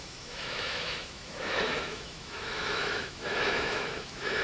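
A man breathing heavily, close to the microphone: several soft, slow breaths in and out.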